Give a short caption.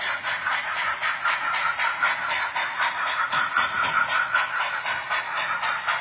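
Steam sound decoder in an HO scale brass steam locomotive playing a rapid, even chuff through the model's small speaker as the engine runs along the track.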